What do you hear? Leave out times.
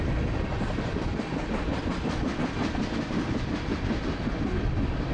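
BNSF freight train rolling past, its wheels clicking rhythmically over the rail joints.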